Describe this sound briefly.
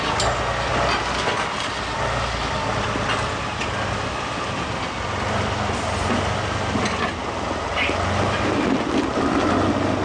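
Heavy diesel engine of an 8x8 off-road trial truck working under load, revving up and easing off again and again, with a few short drops where the throttle is lifted.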